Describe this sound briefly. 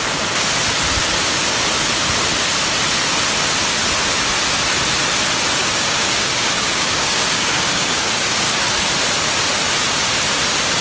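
Water overflowing a curved concrete dam spillway and falling into the pool below: a steady, even rush of falling water.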